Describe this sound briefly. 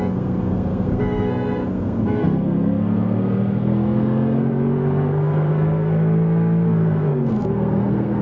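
Corvette LS3 6.2-litre V8 with aftermarket intake, exhaust and tune, heard from inside the cabin, accelerating hard through the gears.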